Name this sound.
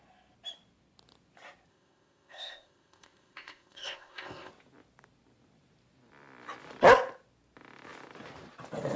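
dog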